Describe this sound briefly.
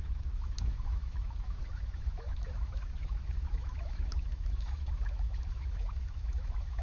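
Small river flowing: water trickling and gurgling with many small bubbling sounds over a steady low rumble.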